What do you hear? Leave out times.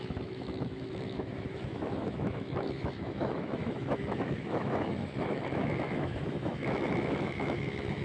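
Motorcycle rickshaw engine running steadily at speed, with wind buffeting the microphone.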